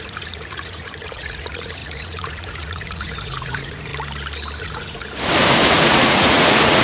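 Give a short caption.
Shallow woodland brook trickling softly over stones and leaf litter.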